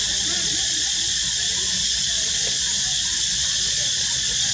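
Steady, high-pitched chorus of forest insects droning without a break.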